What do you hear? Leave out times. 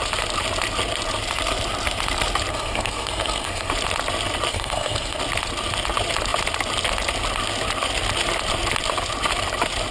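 Mountain bike rolling over a gravel dirt track: tyres crunching on loose stones, with a dense rattle of many sharp clicks from the bike and its camera mount.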